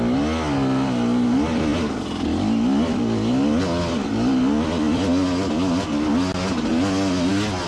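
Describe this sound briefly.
Off-road enduro motorcycle engine revving up and down continuously as the throttle is opened and closed.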